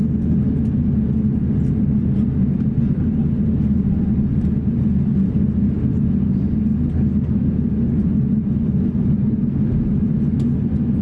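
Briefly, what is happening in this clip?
Steady low rumble inside the cabin of an Airbus A350-900 taxiing, its Rolls-Royce Trent XWB engines at taxi power.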